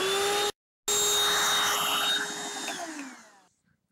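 Vacuum cleaner motor whining as it spins up to speed, breaking off abruptly for a moment just before a second in and coming back at full speed. It runs steadily, then is switched off about three seconds in, its whine falling in pitch as it winds down.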